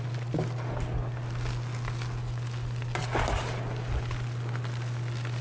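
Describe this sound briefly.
Reformed gym chalk crumbled and crushed by hand into powder: scattered sharp crunches and gritty crackles, over a steady low hum.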